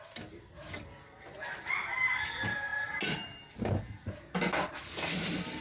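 A rooster crowing, one call with a wavering pitch lasting about a second. A few sharp knocks and clatter follow, the loudest about two and a half seconds in, with a short hiss near the end.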